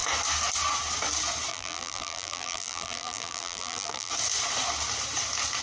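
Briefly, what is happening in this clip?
Sliced shallots frying in hot coconut oil in a small pan, a steady sizzle with frequent sharp pops and crackles, stirred with a metal spoon. The spitting comes from a little water left in the pan.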